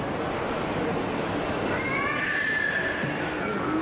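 A train running over the railway viaduct overhead: a loud, steady rumble, with a high wheel squeal rising out of it about halfway through for a second or so.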